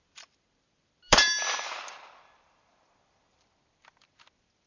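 A single 9mm shot from a Glock 19X pistol fired on the draw, with the ringing clang of a struck steel target fading over about a second. A few faint clicks follow near the end.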